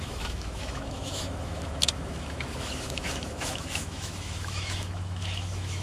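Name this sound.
engine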